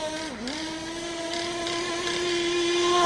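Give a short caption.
A 1:8-scale RC car's small high-revving engine, its pitch rising and falling constantly as it is throttled through turns in the snow.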